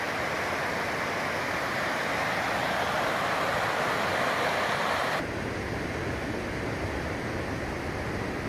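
Alpine mountain stream rushing over rocks in whitewater, a steady loud rush that drops abruptly to a quieter level about five seconds in.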